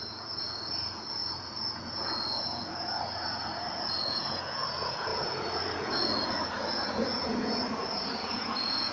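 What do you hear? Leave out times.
Crickets chirping steadily in a fast pulsing rhythm, with a faint low hum underneath.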